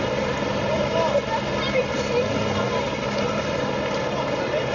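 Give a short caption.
Several hard-enduro dirt bike engines running at once, holding steady revs as the bikes are pushed and hauled up a steep slope.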